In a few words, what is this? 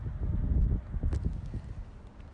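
footsteps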